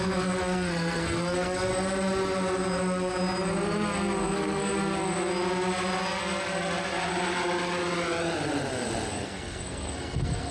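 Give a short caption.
DJI Flame Wheel F550 hexacopter's six motors and propellers whining in flight, their pitches wavering and beating against one another with a thin high whine above.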